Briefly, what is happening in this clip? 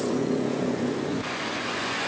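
Road traffic passing close by: vans, cars and motorcycles going past one after another, with engine and tyre noise.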